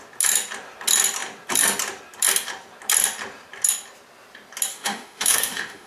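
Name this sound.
ratchet wrench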